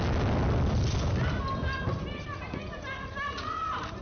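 A tear gas shell going off on the road with a sudden loud boom that trails off over about a second and a half, followed by high-pitched shouting.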